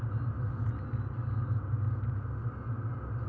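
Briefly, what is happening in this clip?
Steady low rumble of a car's engine and tyres on the road at cruising speed, heard from inside the cabin.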